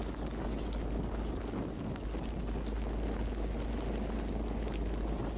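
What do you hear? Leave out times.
Wind blowing over the microphone on a small fishing boat in rough weather: a steady low rumble under an even rushing noise, with faint scattered ticks of rain.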